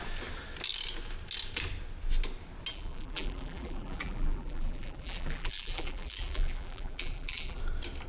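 Hand socket ratchet clicking in short, irregular runs of ticks while loosening differential cover bolts.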